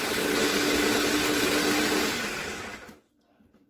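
Small electric food chopper running as it chops pitted cherries. Its motor gives a steady whir, then cuts off suddenly about three seconds in.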